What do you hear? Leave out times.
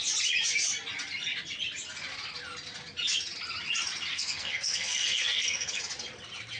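A flock of budgerigars chirping and chattering.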